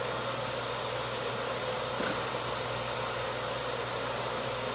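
Steady whooshing background noise with a low hum, like a running fan, and one faint click a little after two seconds in.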